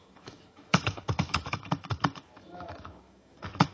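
Typing on a computer keyboard: a quick run of keystrokes starting about a second in, a short pause, then a few more keystrokes near the end.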